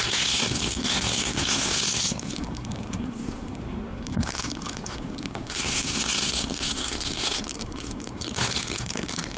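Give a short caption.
Iridescent cellophane crinkling as hands wrap it around a piece of candy and tie it off with curling ribbon.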